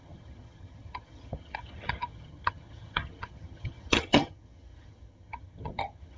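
Metal fork and knife clicking and tapping on a bamboo cutting board while wet pickled mustard greens are pulled apart: scattered light clicks, with two louder knocks about four seconds in.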